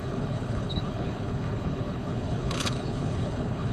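Low steady rumble of an idling vehicle, with one short sharp click a little before three seconds in.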